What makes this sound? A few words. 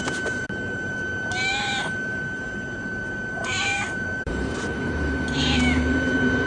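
cat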